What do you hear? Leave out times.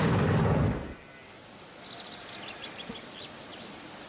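Kawasaki Ninja ZX-12R's inline-four engine passing at high speed.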